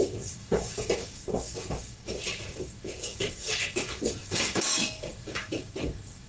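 Metal spoon clinking and scraping against a stainless steel mixing bowl while pancake batter is scooped into a cup, in light, irregular knocks, with a louder clatter about four and a half seconds in.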